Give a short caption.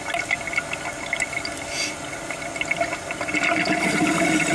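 Scuba regulator underwater.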